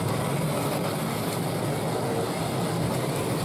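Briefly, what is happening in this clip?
Hornby Dublo three-rail electric model train, a locomotive hauling a rake of tank wagons, running steadily over loose-laid tinplate track.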